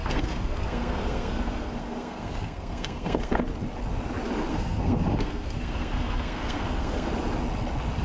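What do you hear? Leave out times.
Wind buffeting the microphone of a camera carried on a mountain bike while riding, with steady tyre rumble on the trail and scattered knocks and rattles from the bike going over rough ground.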